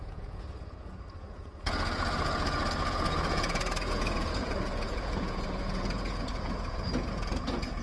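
HMT tractor's diesel engine running steadily, at first farther off, then suddenly much louder and closer about one and a half seconds in.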